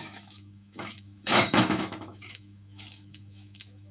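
Metal spatula scraping and stirring mashed bitter gourd in a metal kadhai: a series of short scrapes, the loudest about a second in, over a low steady hum.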